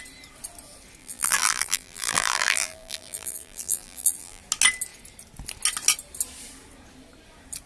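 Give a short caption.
Steel spoon clinking and scraping against a cut-glass bowl while stirring chutney into boiled potatoes: irregular clinks, a few ringing briefly.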